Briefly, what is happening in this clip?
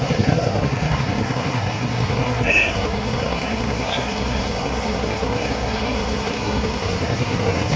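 APSRTC bus diesel engine running, heard from inside the cabin, its low note shifting a couple of times.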